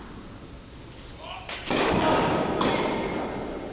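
Tennis racket striking the ball hard about two seconds in, the crack echoing through the indoor hall, followed by two lighter knocks of the ball.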